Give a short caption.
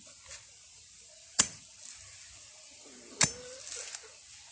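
Chickens clucking and calling.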